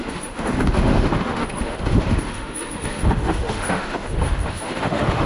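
Mountain bike descending a rough trail at speed: tyres rumbling over rock and gravel with a run of rattles and knocks from the bike, under a constant rush of wind on the microphone.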